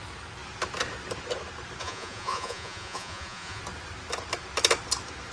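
Light plastic clicks and taps from tiny toy kitchen pieces being handled. The clicks come scattered, bunch together as the miniature oven is worked, and the sharpest click falls at the very end.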